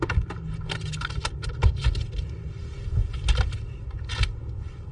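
Scattered clicks and knocks from a just-caught crappie being handled on a fishing boat's deck to be measured, over a steady low rumble.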